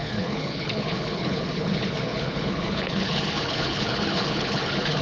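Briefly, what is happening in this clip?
RepRapPro Mendel 3D printer's stepper motors whirring as the print head moves, their whine rising and falling in pitch as the nozzle traces curves, over a steady low hum.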